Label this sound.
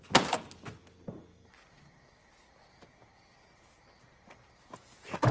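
footsteps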